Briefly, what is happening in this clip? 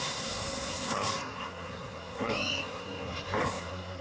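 Tatra 6x6 off-road truck's diesel engine running at low revs as the truck crawls through deep mud.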